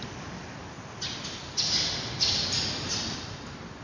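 A bird calling: a quick run of about five short, high-pitched calls, starting a little over a second in and ending around three seconds in, over faint room noise.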